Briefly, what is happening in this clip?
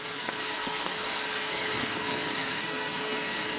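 Diamond wire saw cutting: the drive and wire pulleys run with a whine and the hiss of cooling water spraying off the wire.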